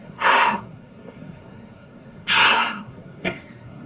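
A woman's two sharp, breathy exhalations about two seconds apart, with a short fainter breath just after the second, as she breathes hard through an exercise set.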